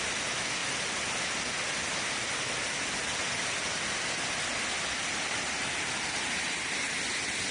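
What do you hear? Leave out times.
Waterfall: a steady, dense rush of water pouring over rocks, unbroken and even in loudness.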